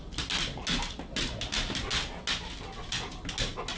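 A dog panting in quick, noisy breaths, about three a second.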